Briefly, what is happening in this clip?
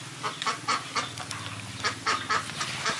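Newborn puppies suckling at their mother.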